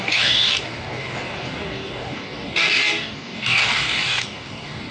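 A steel rod scraping and prying against the oil pan of a 1982 Mitsubishi L300 petrol engine, in short screeching metal-on-metal strokes about every second or so; one stroke about two and a half seconds in gives a buzzing, pitched squeal.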